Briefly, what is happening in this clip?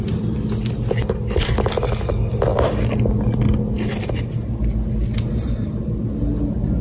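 Scattered sharp clicks and short scrapes of a hand tool and gloved hands working the screws and plastic distributor cap on a Honda CRX distributor, over a steady low hum.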